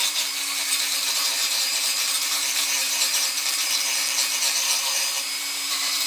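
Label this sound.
rotary tool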